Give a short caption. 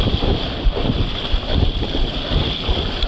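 Wind buffeting the microphone over the steady rumble and rattle of an Orbea Alma cross-country mountain bike ridden at tempo on a muddy trail, with its tyres and drivetrain clattering.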